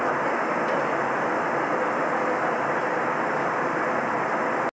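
Steady jet engine and airflow noise inside the cabin of an Airbus A320 climbing out after takeoff, with a faint steady hum in it. It cuts off suddenly about four and a half seconds in.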